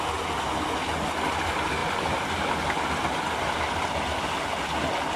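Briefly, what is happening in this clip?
Water gushing from two pump outlet pipes into a concrete tank: a steady splashing rush.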